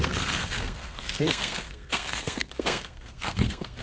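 Footsteps crunching and rustling through dry fallen leaves and twigs, in several bursts, with a sharp click about two and a half seconds in.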